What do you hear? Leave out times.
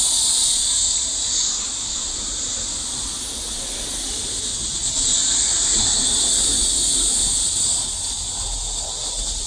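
Cicadas chorusing.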